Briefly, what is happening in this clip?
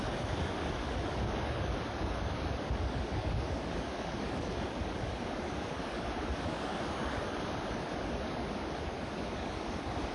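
Low surf breaking and washing up a sandy beach, a steady rush of waves.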